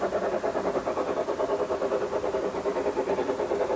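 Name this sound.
engine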